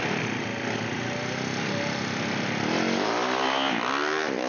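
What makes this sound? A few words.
motorcycle engine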